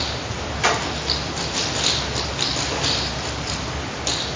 Maribor, Zitna ulica - rain tunnel resonance
strange metallic effects as the falling rain resonates in a carport tunnel into a new building's countryard
Maribor, Slovenia